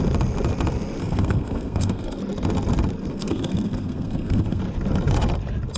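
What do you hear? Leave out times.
Mountain bike ridden over rough ground: a steady rumble of tyres and frame, with frequent rattling clicks and knocks from the bike.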